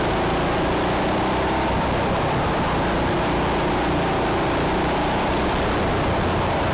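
Go-kart engine running loud and steady, heard from onboard the kart.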